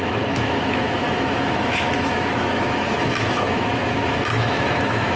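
Small metal clicks and taps from a nut, screw and screwdriver being worked on the exhaust manifold of a Super Tigre 45 model airplane glow engine, four in all, the two loudest a little under three and a half and four and a half seconds in. A steady faint hum runs underneath.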